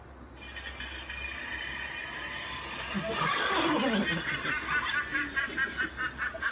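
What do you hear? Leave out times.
Audio of a funny clip playing through a phone's speaker.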